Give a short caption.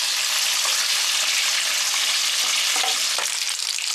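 Milkfish (bangus) belly pieces frying in hot oil: a steady sizzle, with a few short knocks as boiled eggplants are lifted out of the pot with tongs.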